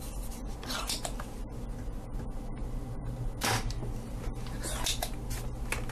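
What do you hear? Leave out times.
Spring-loaded desoldering pump (solder sucker) working on a circuit board's solder joints, removing a capacitor. Several sharp clicks and snaps.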